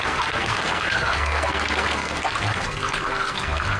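Catfish churning the water surface of a fish tank as they take feed: a continuous patter of small splashes and trickling water.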